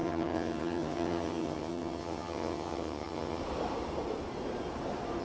Harmonica player in a pedestrian passage underground at trainstation.
Lenzburg, Switzerland